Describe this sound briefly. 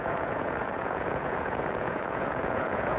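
Heavy rain pouring onto wet pavement: a loud, dense hiss full of crackling splashes.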